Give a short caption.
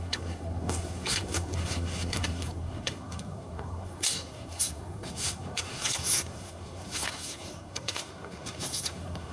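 Handling of camping gear: a canvas bag rustling as it is opened.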